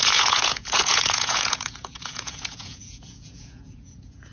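Clear plastic wrapping crinkling and tearing as it is pulled open by hand, busy for about two seconds and then dying away.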